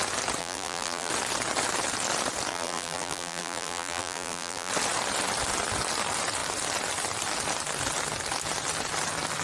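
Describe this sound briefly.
Steady rain falling on open water: countless small drops striking the surface, blending into an even hiss.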